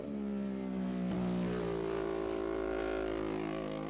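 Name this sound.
motorcycle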